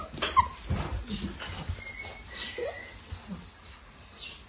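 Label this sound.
puppy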